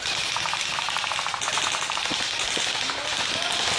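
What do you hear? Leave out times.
Airsoft electric guns firing long full-auto bursts, a fast, even rattle of shots, with short breaks between bursts.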